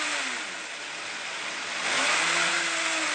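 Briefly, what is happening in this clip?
Vitamix blender motor running while it blends a smoothie.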